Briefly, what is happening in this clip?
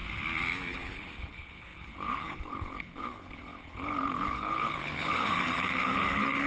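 Motocross bike engine revving up and falling back again and again as the rider accelerates, shifts and rolls off around the track.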